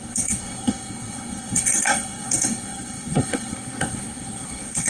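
Light, irregular computer keyboard clicks in small clusters with pauses between them, over faint microphone hiss.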